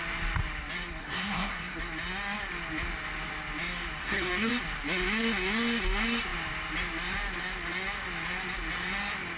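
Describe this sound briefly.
Honda CR85 two-stroke dirt bike engine running under way, its pitch rising and falling as the throttle is worked.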